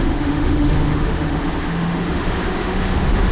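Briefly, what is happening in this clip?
Cabin sound of a Nova Bus LFSe battery-electric bus under way: the TM4 LSM280 electric traction motor's whine rising slowly in pitch as the bus picks up speed, over steady road rumble. A few sharp clicks and rattles from the cabin.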